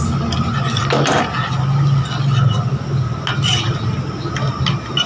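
Steel spoon stirring milk and jaggery in a steel pot, with a few light clinks of the spoon against the pot over a faint steady hum.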